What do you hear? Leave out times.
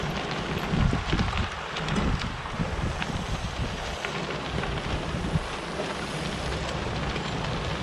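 Gravel bike tyres crunching and hissing on a gravel road as a big pack of riders rolls past, a steady rain-like wash of noise with scattered small stone ticks. Irregular low gusts of wind buffet the microphone.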